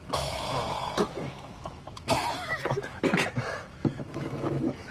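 Men coughing and gagging in several short bursts, stifled, at a blended drink of sushi, wasabi and soy sauce.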